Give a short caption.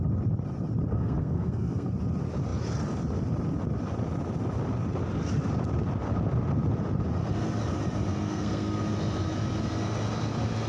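A motorcycle running at road speed, heard from the rider's seat. Steady wind rushes over the microphone, with the engine's hum underneath.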